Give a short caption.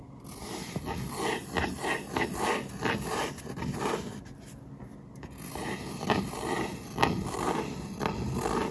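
Pilot Elite fountain pen nib scratching across paper while drawing large loops, in runs of quick scratchy strokes.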